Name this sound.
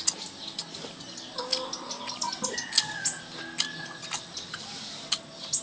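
chewing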